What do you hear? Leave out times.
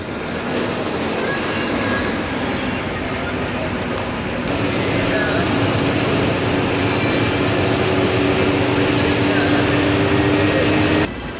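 A bus's engine running on the move, with steady road and rattle noise.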